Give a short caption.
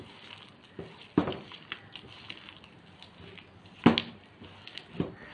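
A hand mixing thick urad dal flour batter with chopped onion in a stainless steel bowl: wet slaps and squelches at an irregular pace.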